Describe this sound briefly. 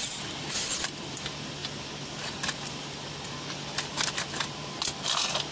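Corded electric drill boring into a wooden plank, run in trigger bursts.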